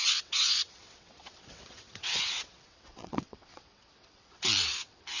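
A string of five short, hissy rustling sounds, each under half a second, while a freshly snared Sunda blue robin is handled and worked free of the trap by hand.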